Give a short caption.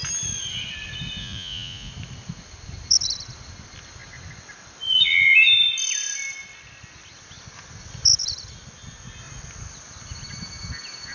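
Small songbirds singing.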